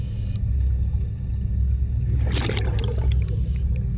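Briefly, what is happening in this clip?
Underwater sound from a diver's camera housing.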